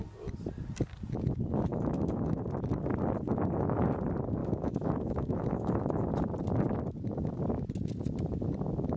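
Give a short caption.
Gusty wind buffeting the microphone, a rumbling rush that swells and eases.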